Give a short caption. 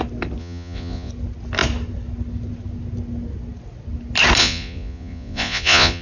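Sharp metallic clicks and clinks from fitting a cordless drill onto the top of a steel drill extension rod: about five.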